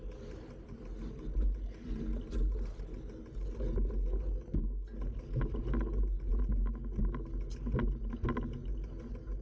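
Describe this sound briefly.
Low, steady rumble of wind and trail vibration on a handlebar-mounted camera as a B'Twin Riverside 900 hybrid bike rolls over a bumpy sandy dirt trail, with frequent short knocks and rattles from the bike.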